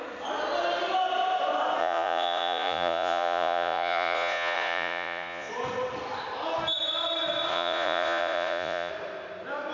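Basketball game sounds in an echoing sports hall: a basketball bouncing on the court floor now and then, under overlapping voices of players and spectators.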